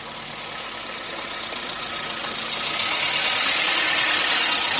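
Hatchback car driving slowly along a gravel lane, engine running and tyres on the gravel, growing louder as it comes up close about four seconds in.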